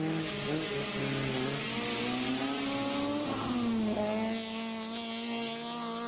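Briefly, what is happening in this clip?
Rally car four-cylinder engines, a Proton Satria among them, revving hard and falling away through gear changes and lifts as the cars slide through a loose gravel stage, with tyres scrabbling on the dirt.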